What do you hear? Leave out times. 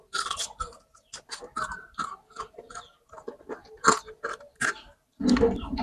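Close-miked biting and chewing of crispy battered fried corn fritters.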